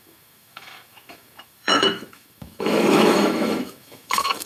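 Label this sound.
wrapper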